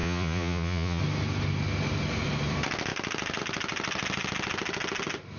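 A boat engine drones steadily. About two and a half seconds in, a long, rapid burst of machine-gun fire from a navy patrol boat runs for about two and a half seconds and cuts off suddenly.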